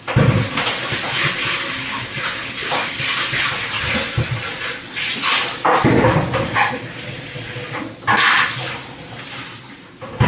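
A tap running while a bowl is washed out, then a few sharp knocks and clatters of dishware about halfway through and near the end.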